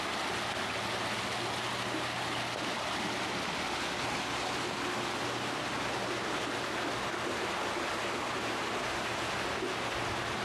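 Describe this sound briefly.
Pool's rock waterfall splashing: a steady, even rush of falling water.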